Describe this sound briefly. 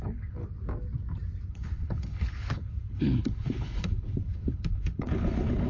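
Fishing boat's engine throbbing low and steady.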